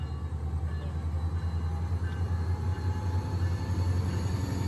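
SunRail MP32PH-Q diesel-electric locomotive running with a steady low rumble as it pulls past close by, getting louder as the cab comes alongside.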